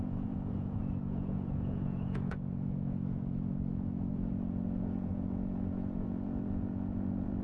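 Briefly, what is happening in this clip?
Yamaha XSR155's single-cylinder engine running under way at a fairly steady cruising pace, with a rumble of wind noise underneath.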